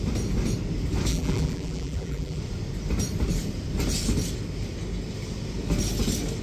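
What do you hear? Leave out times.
Container freight wagons rolling past close by: a steady heavy rumble with a repeated clatter of wheels over rail joints.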